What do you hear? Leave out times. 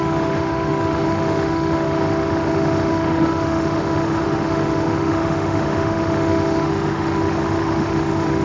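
Mini excavator's diesel engine running steadily, heard from the operator's seat while the bucket grades the trail, with a higher tone that comes and goes over the steady drone.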